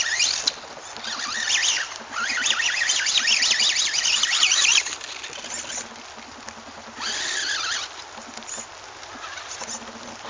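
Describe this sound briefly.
Radio-controlled buggy driving on a dirt track: its motor whines and its tyres scrabble on the dirt in bursts of throttle.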